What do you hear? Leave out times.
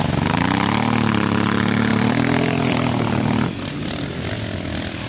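Adventure-touring motorcycle engines revving up and down as the bikes accelerate through loose sand.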